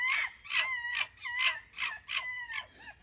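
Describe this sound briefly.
Two foxes screaming at each other in a squabble.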